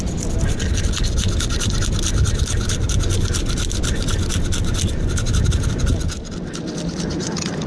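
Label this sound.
fish scaling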